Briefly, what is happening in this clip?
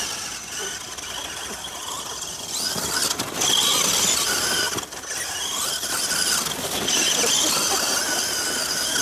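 RC monster truck's electric motor and two-speed gearbox whining under throttle, the pitch rising and falling as the truck speeds up and slows, over the rough noise of its tyres on loose dirt.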